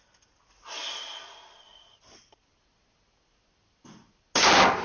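A single shot from a Taurus Raging Bull revolver in .454 Casull, about four and a half seconds in: a very loud, sudden blast with a reverberating tail in an indoor range. About a second in there is a softer breath-like rush.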